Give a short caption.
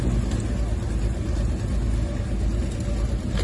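Heavy vehicle engine idling steadily, a deep even running sound.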